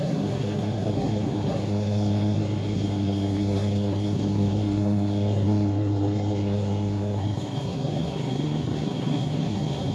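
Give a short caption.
Walk-behind gas lawn mower running steadily at a constant engine speed while mowing grass.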